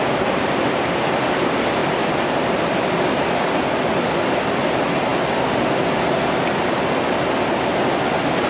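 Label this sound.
rapid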